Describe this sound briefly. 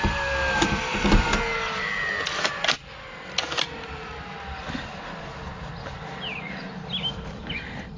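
A power nail gun fires nails into tongue-and-groove siding boards, with several sharp cracks. Its motor whine rises before a shot and falls slowly away after it.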